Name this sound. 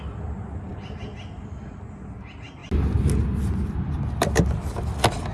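pouring liquid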